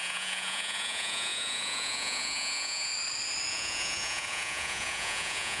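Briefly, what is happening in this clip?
RC helicopter heard from a camera mounted on board.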